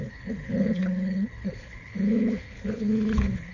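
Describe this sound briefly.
Red wolves vocalizing in the den.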